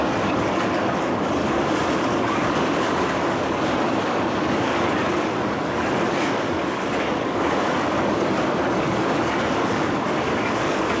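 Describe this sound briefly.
Railroad tank cars of a long freight train rolling past at close range: a loud, steady rumble of steel wheels on the rails.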